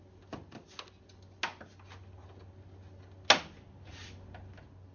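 Plastic push-pin rivets along the top of a Jeep Wrangler JK's factory grille being prised up and popped out with a small screwdriver: a few sharp plastic clicks, the loudest about three and a half seconds in.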